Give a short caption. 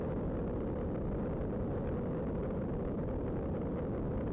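Kolb Mark III ultralight's engine and propeller running steadily, heard from a camera mounted on the wing, during a low approach and landing.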